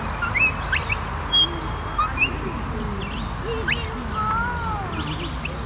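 Wild birds singing around the field: many short, quick rising chirps and whistles, with a longer arched, falling whistle about four seconds in.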